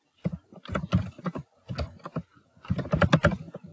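Typing on a computer keyboard: short runs of rapid key clicks separated by brief pauses.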